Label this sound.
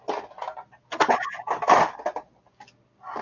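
handling noise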